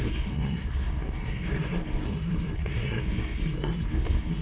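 Steady low drone of a running engine at constant speed.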